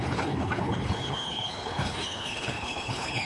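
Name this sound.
freight train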